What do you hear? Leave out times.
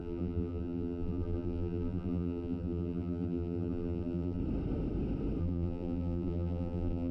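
Diesel engine of a Hino hauling dump truck approaching, a steady low rumble that grows gradually louder as it comes closer.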